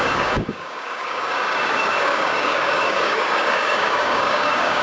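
Handheld hair dryer blowing steadily, a constant rushing noise with a faint high whine. It drops off sharply about half a second in and builds back up over the next second.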